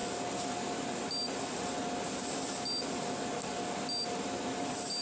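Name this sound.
robot beeper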